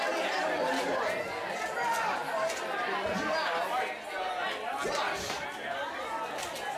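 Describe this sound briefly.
Crowd chatter: many voices talking over one another.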